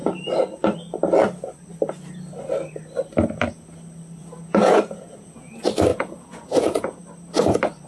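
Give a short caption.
Kitchen knife slicing angled luffa (patola) into strips on a plastic cutting board.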